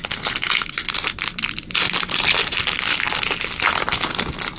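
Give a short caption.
Foil-lined trading-card pack wrapper being torn open and crinkled by hand: a dense run of crackles.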